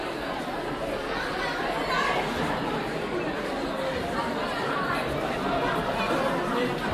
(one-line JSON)
{"title": "mettmann, schule, schüler in der pause - mettmann, schule, schueler in der pause", "description": "aufnahme in der schulpause auf dem schulgelaende\nproject: social ambiences/ listen to the people - in & outdoor nearfield recordings", "latitude": "51.25", "longitude": "6.97", "altitude": "125", "timezone": "GMT+1"}